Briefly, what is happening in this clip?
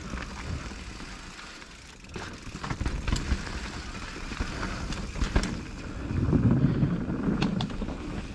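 Mountain bike riding down a rough dirt trail: tyres rolling and the bike clattering over bumps, with frequent short knocks and a few heavier low rumbles.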